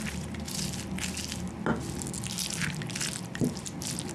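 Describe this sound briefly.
Dried seasoned laver flakes crinkling as they are dropped into a bowl, in a few short bursts.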